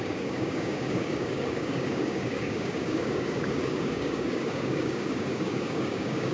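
Steady rushing of stream water flowing over rocks, an even noise with no breaks.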